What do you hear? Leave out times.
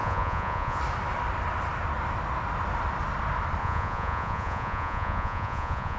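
Steady outdoor background noise, a low rumble under an even hiss, with no distinct events.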